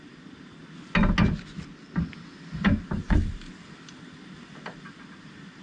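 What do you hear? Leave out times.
Camp cooking gear being handled: irregular knocks and clatter with some rustling, many separate sharp sounds in no rhythm.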